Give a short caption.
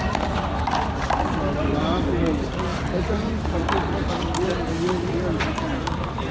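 Sharp smacks of a hard handball being struck with the bare hand and slapping against the concrete frontón wall during a rally.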